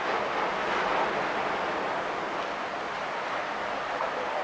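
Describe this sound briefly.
Surf washing steadily onto a sandy beach, a continuous hiss of breaking waves.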